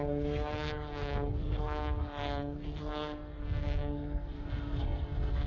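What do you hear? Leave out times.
Propeller-driven aerobatic display planes running hard overhead.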